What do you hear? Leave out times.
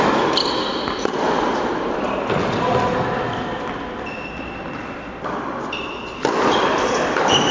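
Tennis ball struck with rackets during a point on an indoor hard court.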